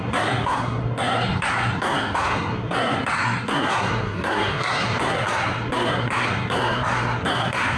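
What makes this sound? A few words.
table tennis ball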